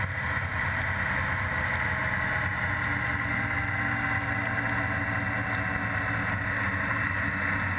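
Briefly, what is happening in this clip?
Honda Gold Wing GL1800's flat-six engine running at a steady cruise, mixed with wind rush on the microphone and the hiss of tyres on a wet road. The engine note drifts gently up and down in pitch through the bends, with no sharp events.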